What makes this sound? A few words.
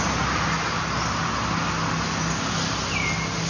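traffic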